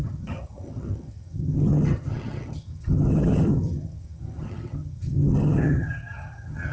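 A person breathing close to the microphone: four slow, soft breaths about two seconds apart.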